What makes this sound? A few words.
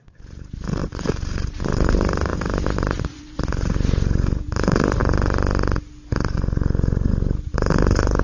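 cat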